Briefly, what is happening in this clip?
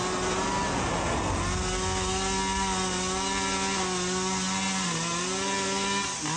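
Two-stroke brushcutter with a nylon-cord head cutting grass.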